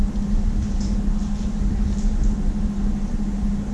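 Domestic cat growling, a low, continuous rumbling growl held with a toy mouse in its mouth.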